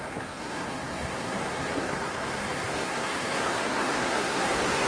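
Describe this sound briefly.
Sea surf breaking and washing over shoreline rocks close by.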